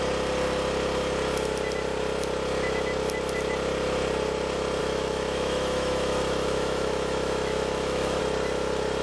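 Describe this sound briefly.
Small portable generator's engine running steadily at a constant speed.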